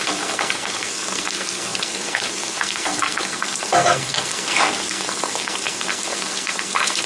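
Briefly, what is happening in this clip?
Catfish pieces frying in oil in a cast-iron skillet: a steady sizzle with scattered crackling pops, and now and then the knock and scrape of a metal spoon turning the pieces in the pan.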